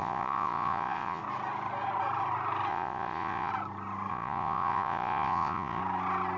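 A flock of sandhill cranes calling continuously, many calls overlapping into a dense chorus.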